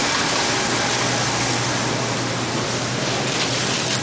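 Steady hiss with a constant low hum: the background noise of a supermarket aisle beside open refrigerated display cases, with a few faint ticks near the end.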